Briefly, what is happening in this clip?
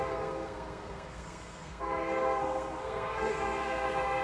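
CSX diesel locomotive's air horn sounding long, held blasts as it approaches a grade crossing.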